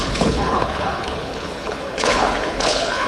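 Kendo fencers clashing: a sharp stamp and shinai strike on the wooden floor at the start, more sharp hits a couple of seconds later, and kiai shouts, ending in one long drawn-out shout.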